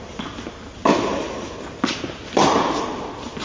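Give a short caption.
Tennis balls struck by rackets in a rally.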